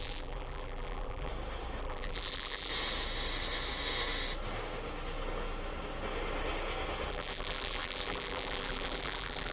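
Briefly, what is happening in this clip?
MIG welder arc crackling steadily as steel roll cage tubing is welded, the arc stopping and starting between short runs.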